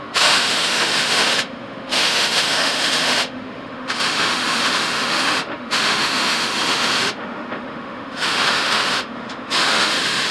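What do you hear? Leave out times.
MIG welding on steel.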